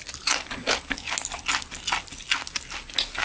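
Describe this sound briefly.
Close-miked chewing of braised silkworm pupae (beondegi): a dense, irregular run of soft crunches and wet clicks as they are bitten and chewed.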